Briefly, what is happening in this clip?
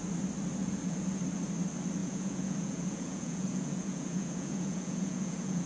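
Steady background room noise: a constant low hum with a faint high-pitched whine and an even hiss, and no handling sounds.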